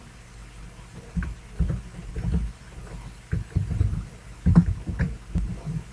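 Computer keyboard being typed on in short irregular bursts: key clicks with dull knocks carried through the desk.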